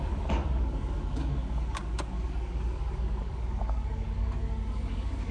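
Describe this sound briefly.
Tractor diesel engine running, heard inside the loader tractor's cab as a heavy low rumble, with a few sharp knocks of stone.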